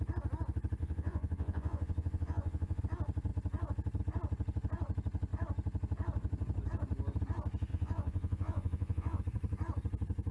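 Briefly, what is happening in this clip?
Yamaha four-wheeler (ATV) engine idling steadily.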